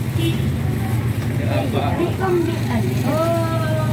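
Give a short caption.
Indistinct voices talking on and off over a steady low rumble from a motor vehicle engine.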